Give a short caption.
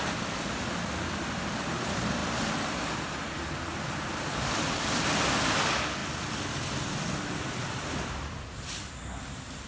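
Christ Genius Vitesse rollover car wash at work: its rotating brushes scrub a car under running water as the gantry travels along it, a steady rushing noise.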